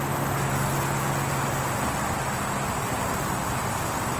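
Steady hiss of water spraying from the spinning arms of a Nelson traveling tractor sprinkler, with a faint low hum that fades out about one and a half seconds in.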